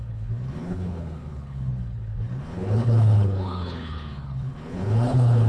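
Toyota Fortuner GR Sport's four-cylinder turbo-diesel revved from idle three times through a JTC titanium aftermarket exhaust, a quiet-tuned system. The first blip is light; the second and third, about two seconds apart, are stronger.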